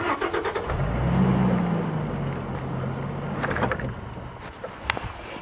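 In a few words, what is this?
car engine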